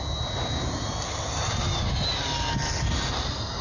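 Radio-controlled Glasair Sportsman S+ model airplane flying past low. Its motor and propeller give a faint whine that rises and falls, growing louder through the middle as it passes. There is a low rumble of wind on the microphone and a brief thump.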